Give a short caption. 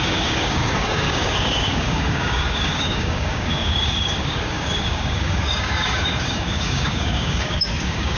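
Road traffic heard from a moving two-wheeler: steady engine rumble and road noise.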